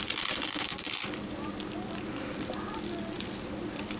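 Plastic wrap crinkling and crackling as it is peeled up off a wet painted canvas, stopping about a second in.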